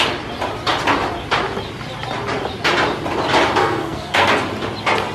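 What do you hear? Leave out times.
A brood of ducklings calling.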